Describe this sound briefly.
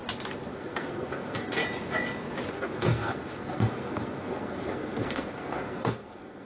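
Irregular clicks, taps and knocks of hands handling a plastic RC transmitter, cables and plug connectors, over a steady background hiss.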